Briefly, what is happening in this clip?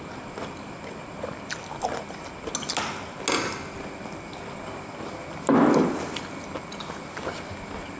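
Eating at a table: chewing, and forks clicking and scraping on a shared plate of snacks.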